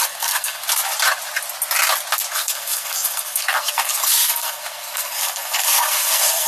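Cardboard shipping box being opened by hand: a cutter slicing the packing tape, then the cardboard flaps opening and the box being tipped and handled, heard as a run of short scrapes, crinkles and knocks with a few longer rubs.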